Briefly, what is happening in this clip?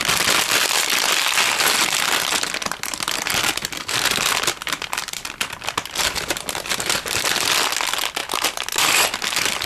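Clear plastic bag of LEGO pieces crinkling as it is handled and pulled open.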